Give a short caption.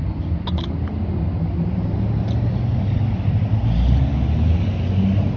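Wind buffeting the phone's microphone: a steady, fluttering low rumble.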